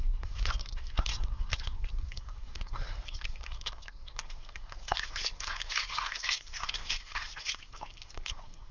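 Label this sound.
mud sloshing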